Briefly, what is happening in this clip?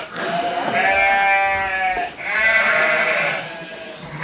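Sheep bleating: a string of long, wavering bleats, several overlapping.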